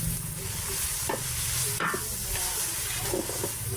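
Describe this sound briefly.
Kale sizzling as it fries in a cooking pot while being stirred, with sharp knocks of the stirring utensil against the pot.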